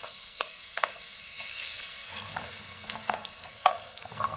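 Chopped onion sizzling in hot vegetable oil in a stainless steel frying pan. Over the sizzle come a dozen or so sharp taps and scrapes of a wooden spoon on the bowl and pan as the onion is tipped in and stirred.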